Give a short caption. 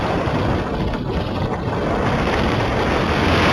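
Wind rushing over the microphone of a camera carried aloft on a kite.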